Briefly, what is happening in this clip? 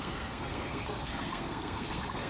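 Steady sound of running water, an even rushing with no single splash standing out.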